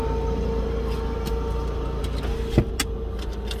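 Parking-lot sweeper's engine and blower running, loud: a steady low drone with a constant whine over it, and one sharp knock about three seconds in.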